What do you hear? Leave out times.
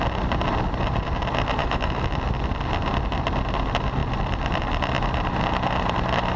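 Paramotor trike's engine and propeller running steadily in flight, a constant drone with no change in pitch.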